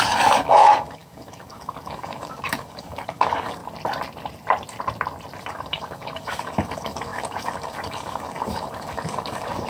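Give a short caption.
Thick mutton karahi gravy bubbling and sizzling in a steel pan, a steady crackle.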